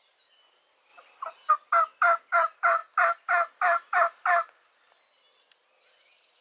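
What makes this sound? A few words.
turkey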